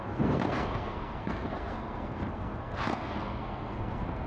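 Tennis balls struck by rackets in a baseline rally: a sharp double pop of bounce and hit about half a second in, a softer knock about a second later, and another sharp hit about three seconds in, over steady background noise.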